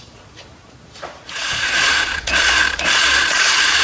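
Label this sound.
electric drill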